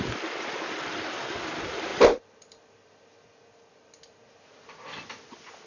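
A steady outdoor rushing noise for about two and a half seconds, ending in a short loud burst. Then a quiet room with a few faint clicks at a computer desk.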